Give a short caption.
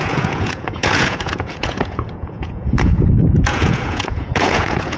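Aggressive inline skates on concrete: wheels rolling on rough pavement, and the frames and soul plates scraping and knocking on a concrete ledge in a run of short, separate scraping bursts.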